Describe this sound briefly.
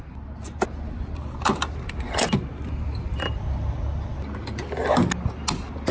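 Clicks and knocks of a car and a gas pump being handled, over a steady low rumble.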